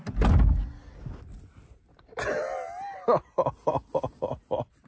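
A camper van's door thuds shut about half a second in. Later comes a short wavering vocal sound, then a quick run of about six short vocal pulses, three to four a second.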